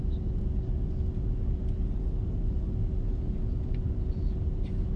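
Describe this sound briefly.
Cabin noise of an Airbus A330-200 jet airliner on final approach: a steady low rumble of engines and airflow with a constant hum running through it.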